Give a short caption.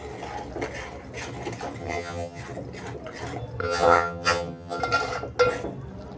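A steel spoon stirring thick, wet gravy in a metal pot, scraping and sloshing.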